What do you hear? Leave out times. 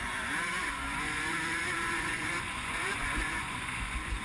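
KTM motocross bike's engine revving hard under the rider, its pitch climbing and dropping again and again as it runs through the gears and throttle over the jumps.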